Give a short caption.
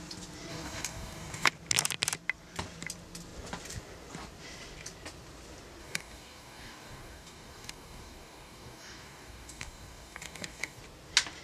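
Footsteps and handling noise of someone walking through a doorway and climbing a narrow spiral staircase, with scattered sharp clicks and knocks from the wooden door and latch.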